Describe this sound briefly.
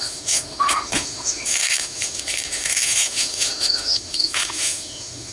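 Dry corn husks and stalks crackling and rustling in sharp, irregular snaps as ears of corn are broken off and husked by hand.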